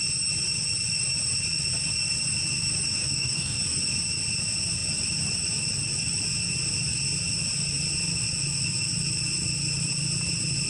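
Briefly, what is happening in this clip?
Steady, high-pitched drone of cicadas, holding one unbroken ringing tone, over a low rumble.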